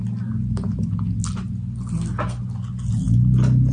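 Close chewing and biting of food, with wet mouth clicks and smacks, over a steady low hum that gets louder a little over two and a half seconds in.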